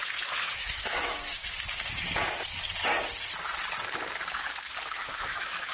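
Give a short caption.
Running water gushing steadily over green bell peppers and spring onions as they are rinsed in a steel pot.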